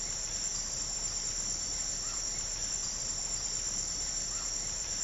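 Crickets chirring in a steady, faint, high-pitched chorus, with a few faint short calls now and then.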